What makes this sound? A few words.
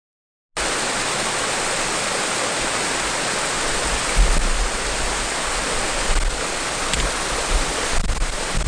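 waterfall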